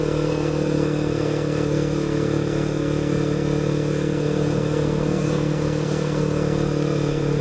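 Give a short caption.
Sport motorcycle's engine running steadily while riding along, its pitch dipping and rising gently a few times with the throttle.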